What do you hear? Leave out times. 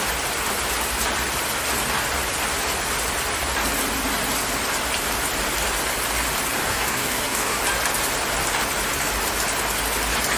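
Steady rain: an even wash of countless small drops splashing, holding the same level throughout.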